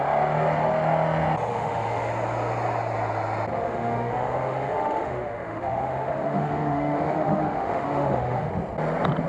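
Engines of off-road 4x4s, Lada Nivas among them, running under load as they churn through deep mud, with a rising rev near the end.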